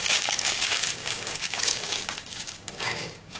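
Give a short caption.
Aluminium foil crinkling and crumpling in uneven stretches, with short pauses, as it is wrapped around the ends of a wooden stick.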